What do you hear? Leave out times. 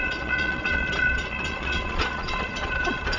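Railroad grade-crossing warning bell ringing steadily, a fast run of repeated strikes with a sustained ringing tone, as the crossing gate is brought down for rail bikes to cross the street.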